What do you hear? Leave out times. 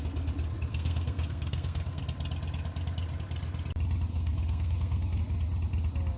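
Cruiser motorcycle engine running with a steady low throb.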